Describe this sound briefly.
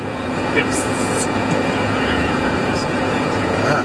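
Steady road and engine noise heard inside a moving car's cabin, with a constant low hum and a few brief clicks.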